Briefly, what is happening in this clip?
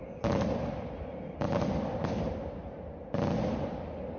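Aerial firework shells bursting one after another.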